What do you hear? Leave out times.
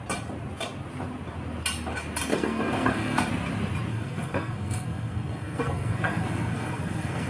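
A steady low rumble throughout, with scattered light clicks and knocks of motorcycle tyres, inner tubes and tools being handled as tyres are worked onto rims by hand.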